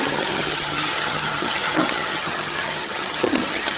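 Steady hiss and crackle of an old film soundtrack, with scattered clicks and one sharper click about halfway through.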